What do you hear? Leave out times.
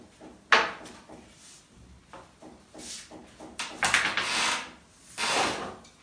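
Long, thin wooden rolling pin (oklava) rolling and rubbing over a sheet of yufka dough on a glass tabletop, as the dough is wound on and rolled out. The sound is a run of separate swishing strokes with short pauses between them.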